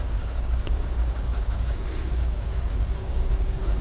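Pen nib scratching across drawing paper in quick, short hatching strokes, faint and steady.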